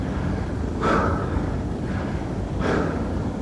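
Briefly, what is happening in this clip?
A person's faint breathing during a single-arm dumbbell row set.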